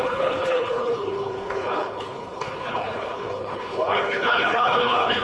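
Men's voices calling out and talking, getting louder about two-thirds of the way through.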